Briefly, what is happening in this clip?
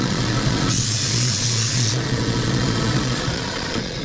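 Electric motor of a woodworking power tool running with a steady hum.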